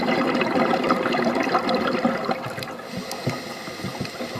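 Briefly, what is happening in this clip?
Scuba diver's exhaled bubbles rushing out of the regulator, heard underwater, in two bursts.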